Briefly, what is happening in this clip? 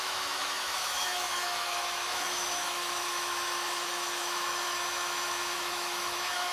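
Plunge router on a CNC ornamental wood mill running under program control, its bit cutting into square wooden leg stock: a steady high motor whine over cutting noise.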